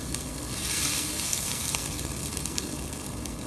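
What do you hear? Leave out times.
Fish fillets sizzling in oil in a non-stick frying pan over a low rumble.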